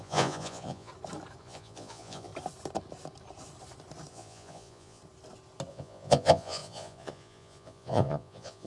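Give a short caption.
Black plastic sink strainer parts and rubber gaskets being handled and fitted: scattered clicks, knocks and rubbing.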